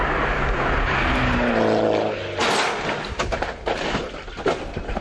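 Mini Cooper rally car's engine running hard and rising in pitch as it approaches, cut off by a loud crash about two seconds in. A clatter of scraping and knocks follows as the car tips over onto its side.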